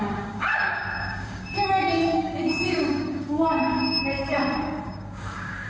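A baby babbling: about three drawn-out calls with wavering pitch, one after another.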